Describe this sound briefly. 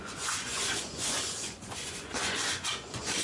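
Hands rubbing and pressing folded cardstock flat to crease the fold, a faint rustling and scraping of paper.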